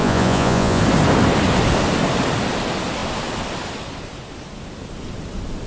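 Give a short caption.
Ocean surf.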